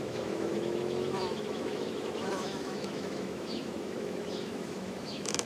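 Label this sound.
insect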